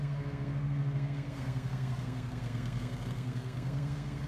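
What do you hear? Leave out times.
Ride-on mower engine running at a steady speed while its blades cut through blackberry brush.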